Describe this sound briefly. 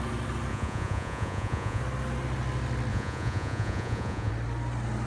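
Tractor-driven wood crusher grinding wood into sawdust, its grinding noise over the steady hum of the tractor's engine.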